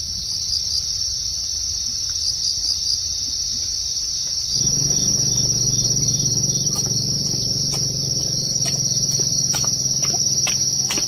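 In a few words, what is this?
rooster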